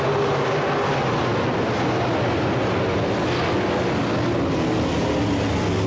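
Several dirt late model race car engines running loud and steady on the track.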